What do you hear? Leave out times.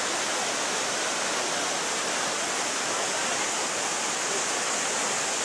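Waterfall: a loud, steady rush of whitewater pouring over rock ledges.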